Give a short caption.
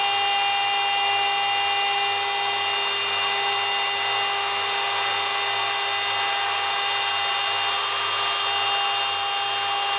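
Wood router motor on a DIY CNC machine running at full speed with a steady high whine while its bit cuts a straight groove through a pine board.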